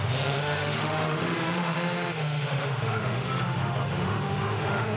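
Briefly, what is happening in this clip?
Engines of several folkrace cars racing on a dirt track, their revs rising and falling over and over as the cars accelerate and slow for corners.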